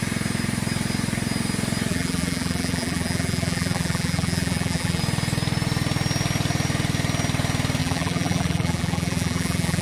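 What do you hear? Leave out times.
Small engine running steadily under load, driving a fish-feed pellet extruder that is pushing out floating feed pellets, with a thin high whine that drifts slightly in pitch.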